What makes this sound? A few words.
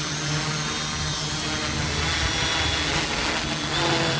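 drone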